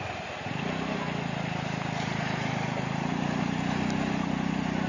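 Vehicle engine running with a steady low hum, its revs stepping up about a second in and again about three seconds in.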